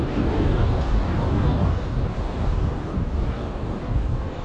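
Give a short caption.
Wind buffeting the microphone in gusts, over the wash of sea waves against the breakwater's concrete wave-breaking blocks.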